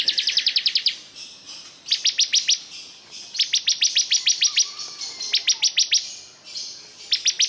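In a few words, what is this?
prinia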